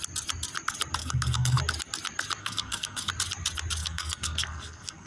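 A deck of oracle cards shuffled by hand: a quick, even run of crisp card flicks and snaps, several a second.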